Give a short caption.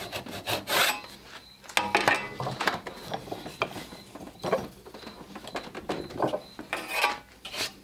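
Large backsaw (tenon saw) rip-cutting down a tenon cheek in spruce-pine-fir 2x stock held in a bench vise, in repeated back-and-forth strokes.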